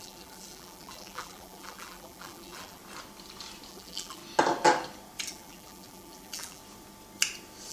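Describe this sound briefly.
Eating noodles at a table.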